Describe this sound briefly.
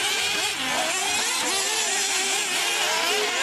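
Several small nitro engines of RC racing buggies revving hard, overlapping one another, their pitch constantly rising and falling as the cars accelerate and back off.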